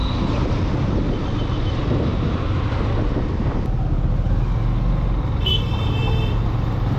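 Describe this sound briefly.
Steady engine and road rumble of a moving vehicle on a road.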